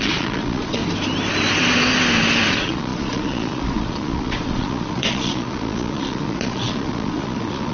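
Steel nail nippers snapping through a thick, fungus-infected toenail: three sharp clicks, one about half a second in, the loudest about five seconds in and another about a second later. A soft hiss runs between about one and a half and two and a half seconds in, over a steady low hum.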